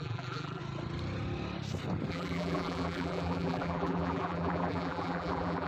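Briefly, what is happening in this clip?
Motorcycle engine running while the bike rides along.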